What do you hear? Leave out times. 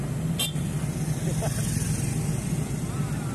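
JCB tracked excavator's diesel engine running steadily under load as it presses its bucket on the truck bed.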